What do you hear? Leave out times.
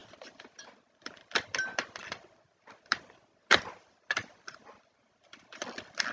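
Irregular plastic clicks, taps and small rattles from a phone holder being fitted and adjusted on a tripod head.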